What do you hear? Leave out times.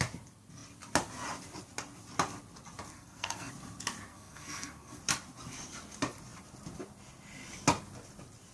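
A dog playing with an inflated latex balloon, bumping and nosing it across the floor: many irregular sharp taps and squeaks of the balloon's rubber.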